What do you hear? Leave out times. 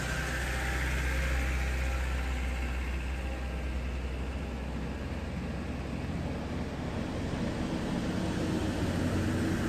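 Heavy truck engines running and idling in slow, close traffic, as a fuel tanker and dump trucks creep past.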